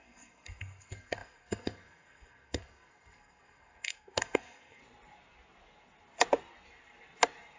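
Computer mouse button clicks, sharp and irregular, about a dozen, including a quick pair about six and a half seconds in.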